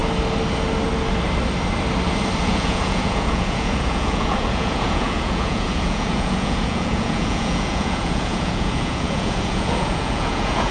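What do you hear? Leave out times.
Steady jet-aircraft noise across an airport apron: a continuous rumble with a few steady hum tones that come and go.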